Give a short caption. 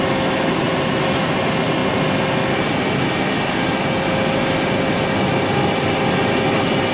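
DMG Gildemeister Twin 65 CNC lathe running: a steady whir with a constant mid-pitched tone and no pauses.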